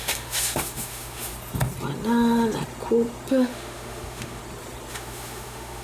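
A few sharp clicks of tarot cards being handled, then a woman's drawn-out 'hmm' a couple of seconds in, followed by a couple of short murmurs.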